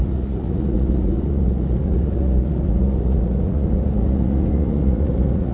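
Supercharged 4.2-litre V8 of a 2007 Range Rover heard from inside the cabin under road rumble, its note climbing slowly as the car accelerates in sport mode. It pulls evenly with no misfire on fresh ignition coils and spark plugs, and the driver says it "sounds good".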